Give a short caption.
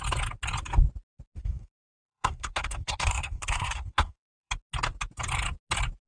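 Computer keyboard typing in quick runs of keystrokes, broken by short pauses.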